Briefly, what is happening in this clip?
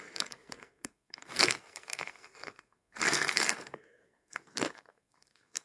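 Clear plastic bag packed with plastic miniatures crinkling as it is squeezed and turned in the hand, in several bursts with short pauses between them.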